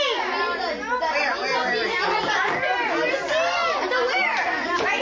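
A group of young children chattering over one another, their high voices overlapping without a pause.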